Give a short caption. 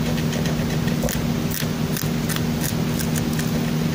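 Guinea pig biting and chewing fresh clover.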